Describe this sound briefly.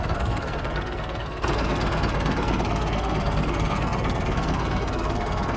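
Diesel tractor engine running steadily with a knocking chug.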